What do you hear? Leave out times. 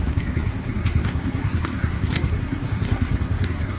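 A small engine running steadily, a low unbroken drone, with scattered faint clicks over it.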